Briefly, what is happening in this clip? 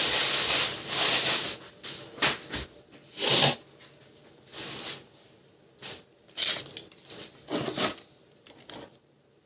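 Plastic bag rustling and crinkling as onions are taken out of it, with irregular knocks and clicks of onions set down on a wooden cutting board.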